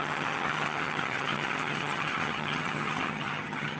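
Large audience applauding, loudest at the start and slowly dying away.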